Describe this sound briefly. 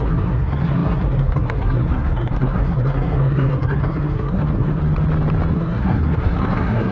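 Yamaha R1 (RN19) inline-four, with an Akrapovic silencer and the catalytic converter removed, heard from the rider's seat at steady mid-range revs over a constant rush of wind and road noise.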